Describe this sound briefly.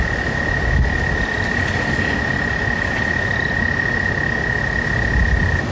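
A frog calling from the pond.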